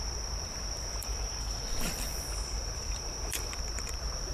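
Insects calling in one steady high-pitched drone over a low rumble, with a single sharp click about three and a half seconds in.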